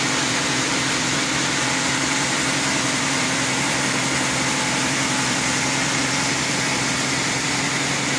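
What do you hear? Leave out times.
Sawmill band saw cutting lengthwise through a teak log: a steady, loud machine hum with the blade hissing through the wood.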